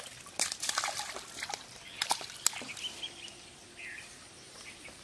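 A quick series of sharp splashes and rustles, loudest about two seconds in, as a small hooked fish is pulled out of the pond onto the grassy bank; a few bird chirps follow.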